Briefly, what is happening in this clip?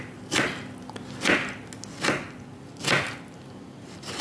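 Kitchen knife chopping salad vegetables on a plastic cutting board.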